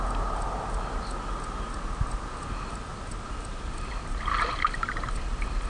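Water lapping and sloshing at the pond's edge as a bass is released by hand, with a brief burst of splashing about four seconds in, over a low wind rumble on the microphone.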